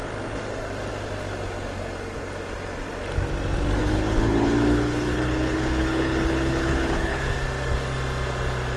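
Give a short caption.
BMW R1250 RT's boxer-twin engine running at an easy cruise.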